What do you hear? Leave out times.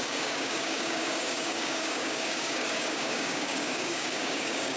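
Jet airliners' turbofan engines running, a loud steady rushing noise.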